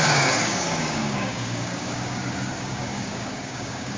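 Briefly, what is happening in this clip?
Old Soviet Moskvich and Zhiguli cars driving past in a parade, sounding their horns.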